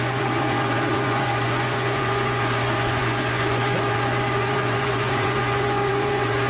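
Vevor 12-inch explosion-proof ventilation fan running: a loud rush of air with a steady electric hum and a steady whine from its seven-blade cast-aluminium fan. Near the end a click as it is switched off; the hum cuts out and the whine falls in pitch as the fan winds down.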